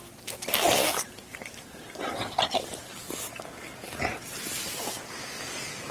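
A dog making a few short snuffling, snorting noises while its head is rubbed.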